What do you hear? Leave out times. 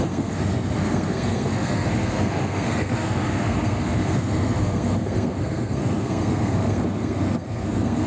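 Steady drone of a car driving at speed on a highway: engine and tyre noise with rushing air, unbroken throughout.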